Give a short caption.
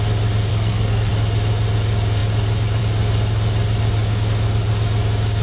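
1992 Toyota 4Runner engine idling steadily.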